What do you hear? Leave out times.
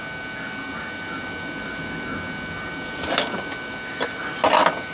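Small metal gearbox parts of a cordless screwdriver clicking and clinking as they are handled and lifted out: scattered single clicks.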